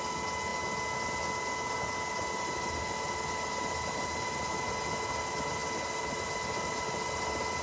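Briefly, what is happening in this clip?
Helicopter in flight, heard from inside the cabin: engine and rotor noise running steadily, with a high whine held on one pitch.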